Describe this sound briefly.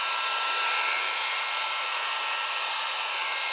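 Hot-air heat gun blowing steadily with a steady whine, heating a tight electric scooter tire so it can be worked onto the rim.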